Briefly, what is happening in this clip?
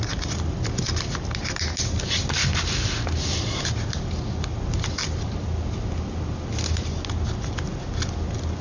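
Red foil origami paper being folded and creased by hand: faint, scattered crinkles and crackles.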